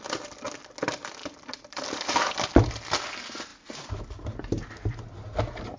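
Irregular taps, clicks and rustles of a trading card and a rigid plastic top loader being handled on a tabletop, with a sharper knock about two and a half seconds in.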